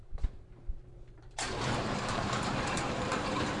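Brunswick bowling pinsetter starting a cycle: a low hum, then about a second and a half in the loud running noise of the machinery comes in suddenly and keeps going.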